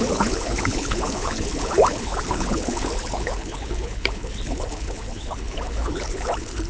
Neuville-sur-Seine, France - Bubbles
When ther's no flow, the Seine river is very muddy. It's sludgy ! It's slimy ! While I'm walking into this mud, enormous bubble emanate in a curious ascent. It smells very bad, it's probably methane and hydrogen sulfide.
1 August, 16:20